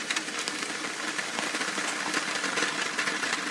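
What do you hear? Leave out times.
DeWalt 18V XR cordless angle grinder with an abrasive disc grinding the edges of a cast copper ingot.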